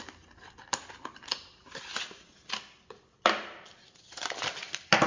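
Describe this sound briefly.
Clear plastic packaging of a squid jig being opened and handled: a string of small clicks and crackles.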